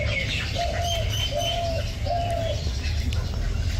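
A dove cooing: a phrase of about four short, falling coos, with smaller birds chirping over the first half.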